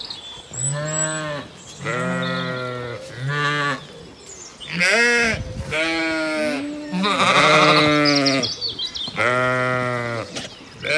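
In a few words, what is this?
sheep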